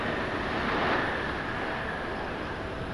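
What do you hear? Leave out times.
Boeing 747-8's four GEnx jet engines in reverse thrust on the landing rollout: a broad roar with a whining tone that slowly falls in pitch as the engines spool down.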